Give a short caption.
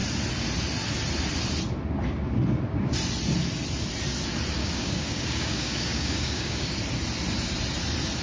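Gravity-feed spray gun hissing with compressed air as paint is sprayed.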